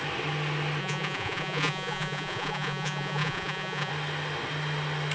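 Creality 3D printer at work on its first layer: a steady fan hiss, with a low stepper-motor hum that runs in stretches of about a second with short breaks between them as the print head traces the base outline.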